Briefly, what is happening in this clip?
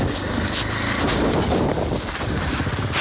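A motorbike riding along a road, its engine a steady low hum, with three brief whooshes of passing air or traffic.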